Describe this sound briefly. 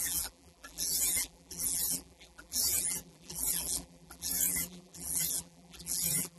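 Kai Shun Gold chef knife's blade stroked back and forth on the wet 1000-grit side of a Kai DM-0708 combination whetstone.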